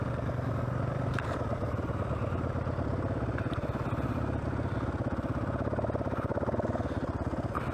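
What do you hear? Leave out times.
Yamaha WR450F's single-cylinder four-stroke engine running under load as the bike is ridden over rough woodland trail, its revs rising and falling with throttle and gear changes. Occasional knocks and clatter from the bike bouncing over ruts and roots.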